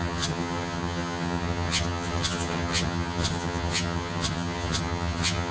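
A run of short, sharp ticking clicks, about two a second, with a pause early on, over a steady low background hum.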